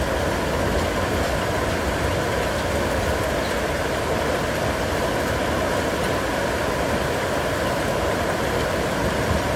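Heavy rain falling steadily: an even, unbroken hiss with a low rumble underneath.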